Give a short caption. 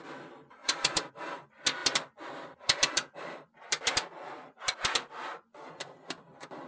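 Small magnetic balls clicking and snapping against each other as layers of them are pressed, shifted and split apart.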